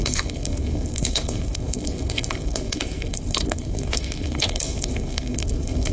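Scattered small clicks and taps of painted clay miniature kitchen pieces being handled and set down, the sharpest about three and four seconds in, over a low steady hum.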